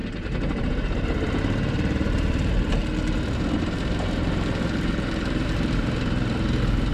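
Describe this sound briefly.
Tohatsu 5-horsepower four-stroke outboard motor running steadily, pushing a small sailboat along under power.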